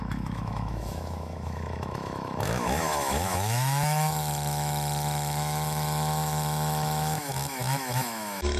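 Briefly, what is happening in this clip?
Two-stroke chainsaw running at low speed.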